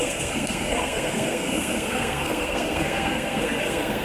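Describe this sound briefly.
Steady engine and road rumble of a city transit bus heard from inside its passenger cabin while it drives along.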